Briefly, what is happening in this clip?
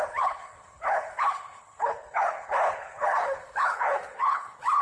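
Hunting dogs barking steadily and rapidly at a bear they have treed, the sustained bay that marks game held up a tree.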